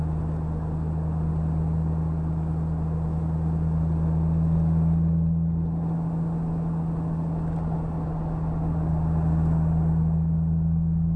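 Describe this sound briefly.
Car engine heard from inside the cabin while lapping a race circuit.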